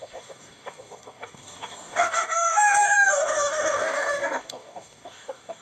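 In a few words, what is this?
chicken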